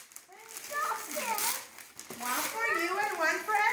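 Young children's voices: high-pitched, excited exclamations and talk that the recogniser could not make into words, after a quieter first second.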